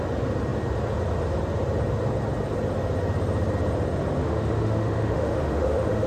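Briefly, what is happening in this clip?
Steady engine-room machinery noise from running generator engines and auxiliary machinery: a continuous even din with a low hum underneath.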